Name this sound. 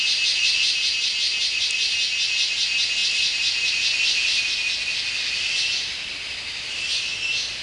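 animal chorus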